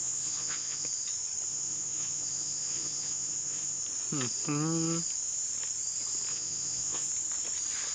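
Steady high-pitched trilling of insects in chorus, with a pulsing second layer a little lower in pitch. About four and a half seconds in, a man gives one short hummed "mmm" of relish while tasting food.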